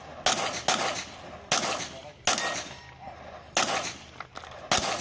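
Six gunshots fired by a competitor shooting a practical-shooting (IPSC) stage, at uneven spacing with the first two close together.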